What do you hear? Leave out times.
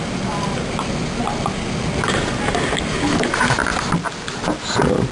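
Handling noise: a scatter of light clicks and knocks over a quiet background as a cable is plugged into a computer and things are moved about.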